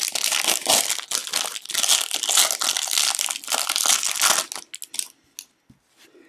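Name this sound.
foil wrapper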